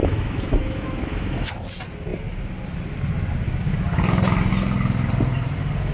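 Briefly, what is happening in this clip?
Slow, congested street traffic: car and motorcycle engines idling and creeping past at close range.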